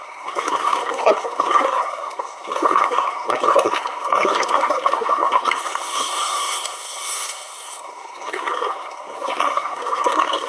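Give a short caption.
Scuba regulator breathing underwater: hissing inhalations alternating with bursts of exhaled bubbles.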